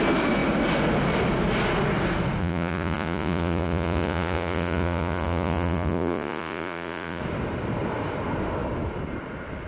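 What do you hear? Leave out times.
Airliner passing close by. Its engines make a loud rushing noise.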